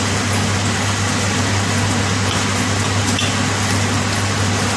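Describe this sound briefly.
A spatula stirring cooked rice and vegetables in a stainless steel pot, with a handful of light clicks and scrapes against the pot, over a steady hum and hiss.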